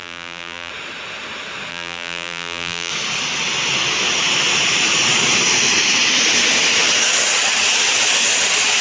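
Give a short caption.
PKP Intercity passenger train running through the station at speed.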